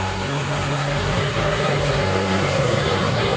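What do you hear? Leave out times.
John Deere 316 garden tractor engine running steadily as the tractor drives along.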